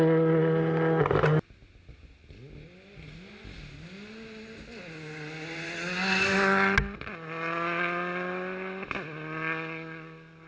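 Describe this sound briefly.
Mitsubishi Mirage R5 prototype rally car's engine driven hard on a gravel stage, the revs climbing in repeated sweeps with quick upshifts and sharp cracks at each gear change.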